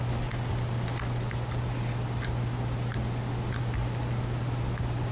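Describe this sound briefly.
Black glitter glue slime squished and stretched by hand, giving about a dozen small sticky clicks and pops at irregular moments.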